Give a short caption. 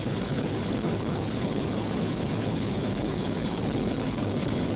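Steady cabin noise of a Boeing 737 jetliner on its landing approach: jet engines and rushing airflow at an even level, with a faint high whine over it.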